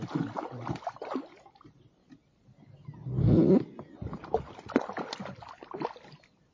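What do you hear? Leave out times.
Water splashing and sloshing at a small boat.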